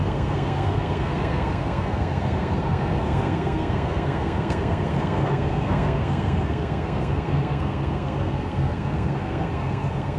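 Dubai Metro train running through a tunnel, heard from inside the car: steady, even running noise of wheels on rail, strongest in the low range with a constant low hum.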